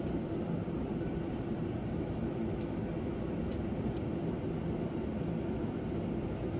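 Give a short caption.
Evaporator fan motors of a frozen food display case running with a steady hum, switched back on by disconnecting the defrost termination switch leads. A few faint clicks of wire nuts and wires being handled.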